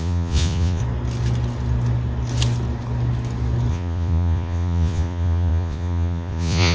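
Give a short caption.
Dry leaf litter rustling, with a few sharp clicks scattered through.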